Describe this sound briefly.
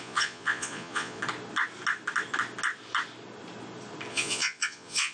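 Crisp fried pani puri shell crackling and snapping as fingers press and poke a hole into it.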